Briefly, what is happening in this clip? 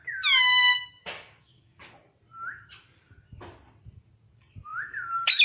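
Indian ringneck parakeet calling: soft short rising chirps and whistles.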